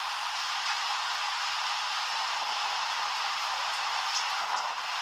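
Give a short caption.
Steady hiss of outdoor background noise with a few faint ticks, without any low rumble.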